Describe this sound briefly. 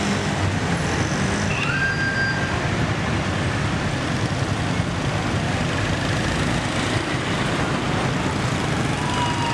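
Steady street traffic of motorbikes and cars.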